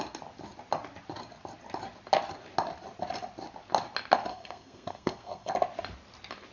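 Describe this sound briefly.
Young boxer dog gnawing a hard chew bone.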